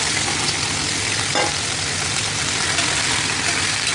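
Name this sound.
frying pan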